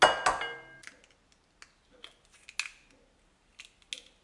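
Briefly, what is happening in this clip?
An egg rapped on the rim of a glass mixing bowl.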